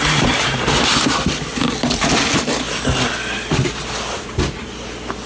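A cardboard box and its packaging being handled: scattered knocks, taps and rustling, quieter over the last second or so.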